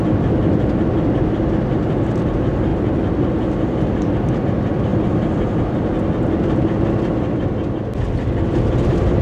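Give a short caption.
Steady road noise and engine drone heard inside a motorhome's cab while it drives along at a constant speed.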